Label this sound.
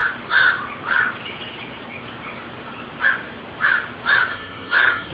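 crow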